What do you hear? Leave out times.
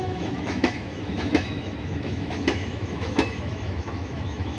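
Indian Railways passenger coaches rolling past close by: a steady rumble with the wheels clacking over rail joints, often in quick pairs.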